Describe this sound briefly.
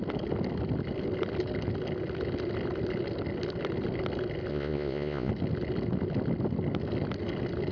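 Mountain bike riding fast over a rough grassy dirt track: a steady rush of wind on the microphone and tyre rumble.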